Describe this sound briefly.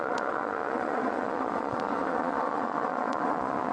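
Twin-engine jet airliner at takeoff thrust, heard from behind: a loud, steady engine noise as it rolls down the runway.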